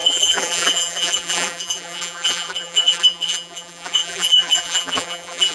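A small bell on a running bird dog's collar jingling: a high ringing note struck again and again at an uneven pace with the dog's strides.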